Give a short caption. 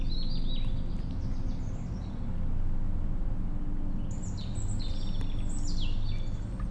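Bird calls: two runs of short high chirps stepping downward in pitch.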